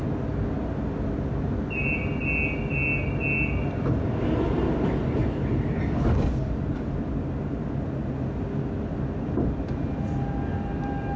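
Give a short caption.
Lisbon Metro train standing at a platform with a steady rumble.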